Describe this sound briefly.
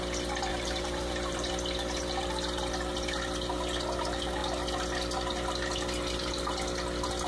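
Aquarium filter running: a steady motor hum under continuous trickling, splashing water.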